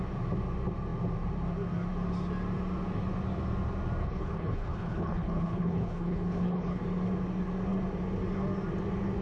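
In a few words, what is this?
aircraft engine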